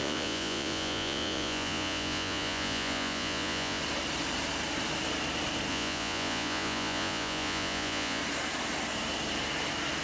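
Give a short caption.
Nilfisk T75 three-phase industrial vacuum cleaner running steadily: a rush of air with a thin, steady high whine on top.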